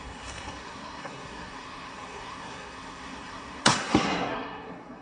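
A single rifle shot from a Saiga carbine, test-firing a newly mounted collimator sight at stones, comes nearly four seconds in, followed a quarter second later by a second, fainter crack and a fading reverberation. Before it there is the steady rush of a fast mountain river.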